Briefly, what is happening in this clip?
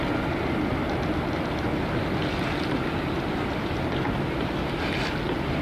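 Large passenger ferry under way: a steady low hum mixed with an even rushing noise, with a few faint ticks.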